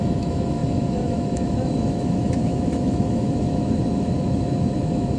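Steady roar of a jet airliner's cabin noise, engines and rushing air, heard from inside the cabin during the descent to land, with a faint steady tone running through it.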